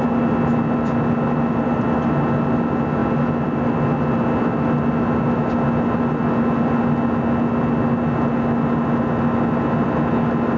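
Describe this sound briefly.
Steady in-flight cabin noise of an Airbus A320-214, heard from inside the cabin beside the wing: its CFM56-5B turbofan engines and rushing airflow make an even, unchanging drone. A constant low hum sits above it, with fainter steady tones higher up.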